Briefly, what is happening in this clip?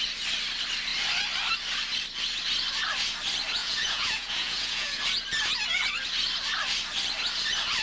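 A large mixed flock of parrots, blue-headed parrots among them, calling all at once: a dense, unbroken chatter of high, squeaky calls.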